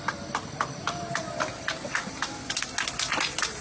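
A small audience clapping after a piano piece ends: at first a few steady claps, about four a second, then denser clapping as more hands join about two and a half seconds in.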